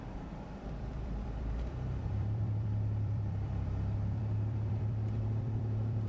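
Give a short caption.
Road vehicle engine running under a steady load on a long downhill, heard from inside a vehicle with road rumble.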